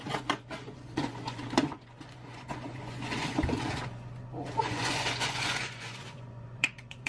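Cardboard shipping boxes being handled and unpacked: a few knocks and taps of cardboard, then two long stretches of crinkling brown packing paper being pulled out, and a few sharp taps near the end.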